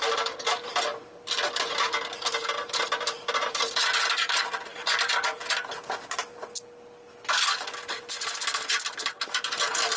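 Small metal screws and nuts clinking and rattling as they are handled in a metal parts dish, with a short pause about halfway through. A faint steady hum runs underneath.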